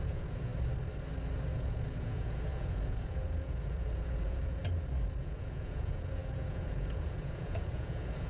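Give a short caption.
Diesel engine of heavy logging equipment running steadily with a low drone.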